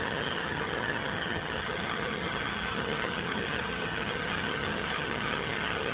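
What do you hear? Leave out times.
2002 GMC Yukon's V8 engine idling steadily while still cold and warming up, heard close under the hood.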